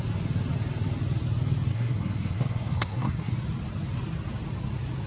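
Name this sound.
background noise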